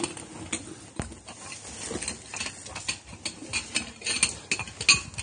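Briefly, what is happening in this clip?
An African elephant's trunk rummaging among plates, bowls and cutlery on a breakfast table, making scattered clinks and clatters of crockery and metal, with a few dull low thumps among them.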